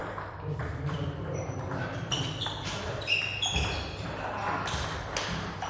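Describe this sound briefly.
Table tennis ball clicking back and forth off bats and table in rallies, a quick irregular run of sharp ticks, with more ball strikes from other tables around.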